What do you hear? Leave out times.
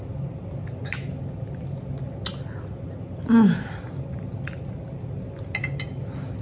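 A person chewing a bite of sirloin steak with closed lips.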